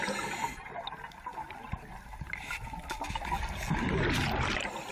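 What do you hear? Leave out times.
Scuba diver breathing through a regulator underwater.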